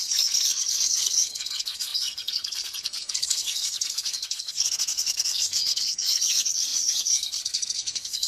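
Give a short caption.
Bird-lure recording of Eurasian tree sparrows fighting, their agitated chattering mixed with other small birds' calls.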